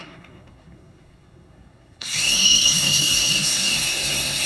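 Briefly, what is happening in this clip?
Cordless drill boring pilot holes into the plywood drawer panels.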